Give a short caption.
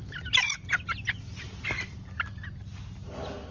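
Chickens clucking softly in short bursts while they feed, with many sharp taps as their beaks peck grain off hard dirt right by the microphone.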